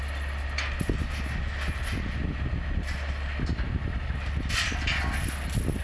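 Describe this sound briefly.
Heavy diesel truck engine idling as a steady low rumble, with scattered clinks and short hisses.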